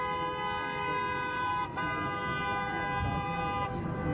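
Vehicle horn honking in long, steady blasts, with brief breaks about two seconds in and again near the end.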